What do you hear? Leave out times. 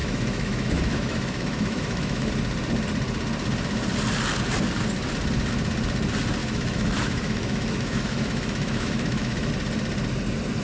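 Pickup truck engine idling steadily, a low even hum.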